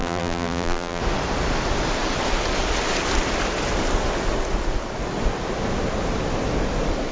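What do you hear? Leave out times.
Shallow surf washing in and out over the sand, rising a few times as waves wash up, with wind rumbling on the microphone.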